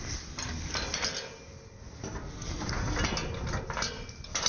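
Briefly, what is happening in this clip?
Galvanised steel cattle-yard gate being handled and latched: repeated metal clanks and rattles of the bars and latch.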